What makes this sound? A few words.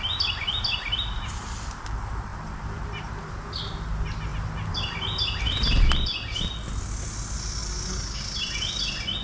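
songbird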